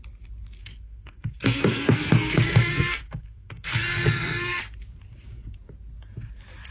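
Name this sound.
electric screwdriver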